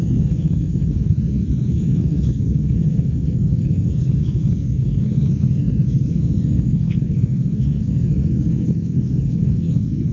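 Outdoor ambience: a steady low rumble and a continuous high-pitched drone of insects.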